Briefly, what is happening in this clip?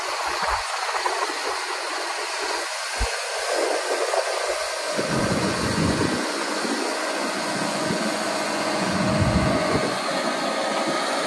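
Caterpillar 559C knuckle boom log loader's diesel engine running under hydraulic load as the boom and grapple swing down and back up.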